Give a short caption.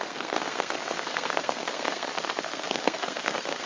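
Torrential rain falling steadily, a dense patter of drops hitting hard surfaces that masks everything else.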